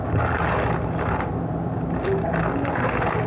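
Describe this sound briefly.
Clear plastic wrapper on a small cardboard box crinkling and crackling under the fingers as it is handled and unwrapped, in short irregular crackles.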